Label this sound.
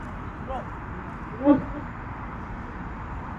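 cricket bat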